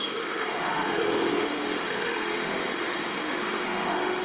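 A baby long-tailed macaque gives a short, high-pitched squeal right at the start, the loudest moment. Under it and after it, a vehicle engine runs steadily in the background.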